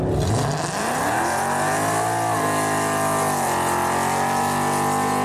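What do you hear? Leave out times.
Car engine revving hard during a burnout.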